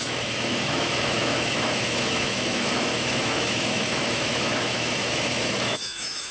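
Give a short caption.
A table saw cutting small pieces of wood, a dense rushing noise.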